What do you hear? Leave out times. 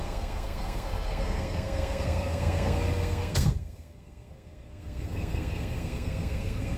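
Scania P-series truck diesel engine heard from inside the cab.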